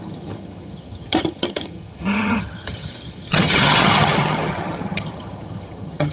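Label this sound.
shotgun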